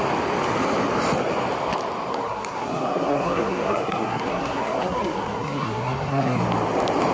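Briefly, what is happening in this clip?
Surf breaking and washing up a sandy beach, with strong wind buffeting the microphone.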